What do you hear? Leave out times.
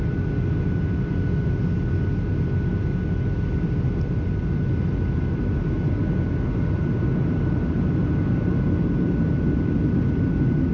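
Cabin noise inside a Boeing 737-800 airliner in flight: the steady rush of engines and airflow.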